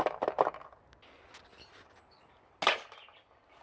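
A cardboard box handled and rustled at the start, then a single sharp BB gun shot about three seconds in.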